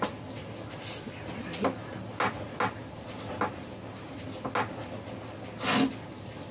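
Sounds of a meal eaten by hand from a bowl: a handful of sharp clicks and taps, spaced irregularly, the loudest about two, two and a half and four and a half seconds in, then a short rustle about five and a half seconds in.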